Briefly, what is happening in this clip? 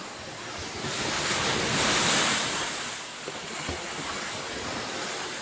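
Ocean surf breaking on a beach.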